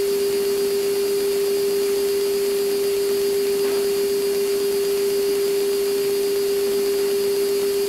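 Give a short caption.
A steady single-pitch electrical hum with a faint hiss on the airliner's cockpit radio and intercom audio feed, holding unchanged throughout.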